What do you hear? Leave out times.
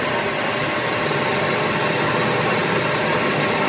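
A machine running steadily, a dense mechanical noise with several steady tones through it.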